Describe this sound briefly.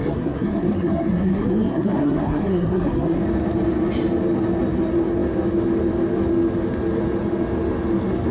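BNSF manifest freight train passing: a steady rumble with a low, even drone.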